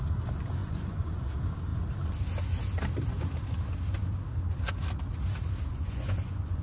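Honda Freed+ running, a steady low rumble heard inside the cabin, with a few light clicks.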